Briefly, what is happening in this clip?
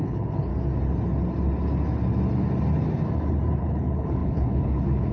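Semi-trailer truck's engine running steadily while driving, with a faint high whine that rises and falls several times.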